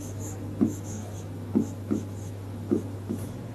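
Stylus writing on an interactive whiteboard's screen: about six soft, irregular taps as the pen meets the surface, with faint scratchy strokes between them, over a faint steady low hum.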